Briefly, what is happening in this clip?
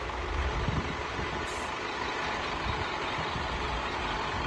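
Diesel engine of a double-decker bus running at idle close by, a steady low rumble.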